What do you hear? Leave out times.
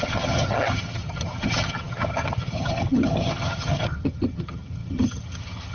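Handling noises as a small projector is unpacked from a soft pouch and its cables are plugged in: scattered rustles, clicks and knocks over a steady low hum.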